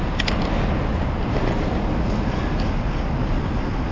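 Steady wind rumble on the microphone of a camera riding on a moving bicycle, mixed with road noise. A couple of sharp clicks come about half a second in.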